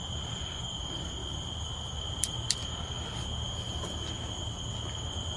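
Steady chorus of crickets, a continuous high trill, with two quick clicks about two seconds in.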